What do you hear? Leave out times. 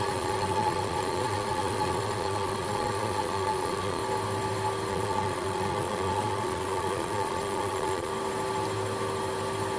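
Holbrook C8 metal lathe running, its carbide tool taking a very fine cut along a hardened steel bar: a steady machine whine made of several constant tones. The cut is so light it is barely removing metal.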